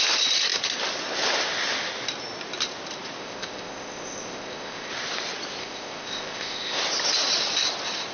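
Rustling and scraping bursts with a few light clicks, from a tape measure being pulled out and handled. A faint bird chirp about four seconds in.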